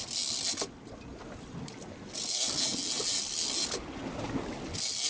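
Big-game fishing reel being cranked against a heavy fish, the line hissing in three bursts of about a second or more each, with short pauses between.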